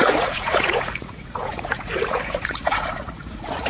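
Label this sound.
footsteps in water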